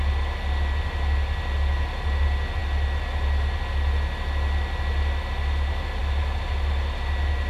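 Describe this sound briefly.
Fire truck's diesel engine idling, heard from inside the cab.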